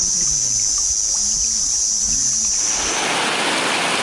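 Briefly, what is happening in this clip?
Insects buzzing steadily in a high, thin drone, with faint distant voices beneath.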